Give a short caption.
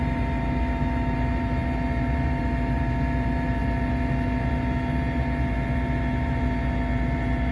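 Aircraft engine noise heard from inside the cabin: a loud, steady drone with several held whining tones over a low rumble.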